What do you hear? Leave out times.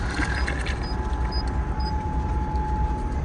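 Steady low hum of a ferry's engines running at sea.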